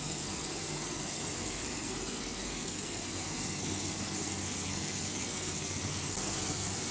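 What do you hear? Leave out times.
Fortified rice kernel plant machinery running: electric motors, vibrating conveyor troughs and a blower making a steady hum under a strong hiss. The level shifts slightly a few times.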